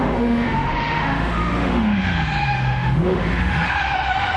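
Car engine revving up and down, its pitch sliding down past the middle and jumping back up a little later, with tyres squealing as a car slides.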